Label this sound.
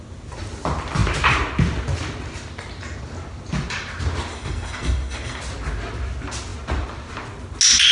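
clicks and dog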